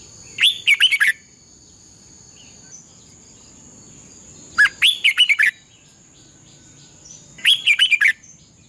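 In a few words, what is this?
bulbul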